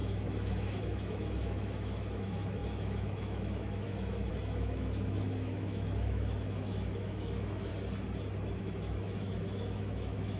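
A steady low hum with a faint hiss behind it; no stomps or crushing in between.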